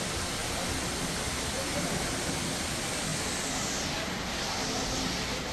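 Steady rush of an indoor waterfall pouring into a large aquarium, with a murmur of voices beneath. The brightest part of the hiss dulls about three and a half seconds in.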